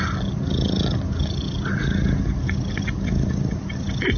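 Silver tabby kitten purring steadily, a faint low rumble. Two short clicks come near the end.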